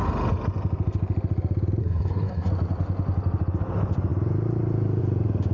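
Yamaha R15 V3's single-cylinder engine running close by with a fast, even idle pulse, picking up a little about three and a half seconds in as the bike moves off. Under half a second in, a louder, rougher engine sound nearby cuts off.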